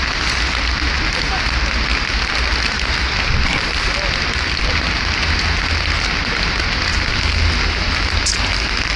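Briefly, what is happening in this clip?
Steady rushing hiss of a fast-flowing river in flood, full of fine crackle, over a low rumble.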